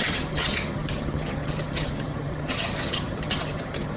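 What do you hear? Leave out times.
Trading cards being handled and set down on a tabletop.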